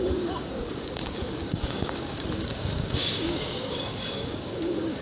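A flock of feral rock pigeons cooing, low soft coos repeating again and again, with two sharp clicks about one and a half seconds in.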